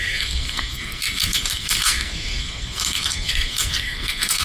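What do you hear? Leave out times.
Typing on a computer keyboard: quick runs of key clicks in three bursts, with short pauses between them.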